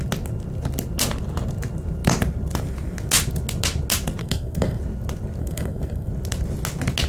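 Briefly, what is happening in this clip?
Wood fire in a fireplace crackling: irregular sharp pops and snaps, some in quick clusters, over a low steady rumble.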